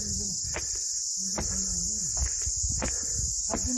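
Steady high-pitched chorus of insects, like crickets chirring. Under it come a few sharp clicks and brief low voice sounds.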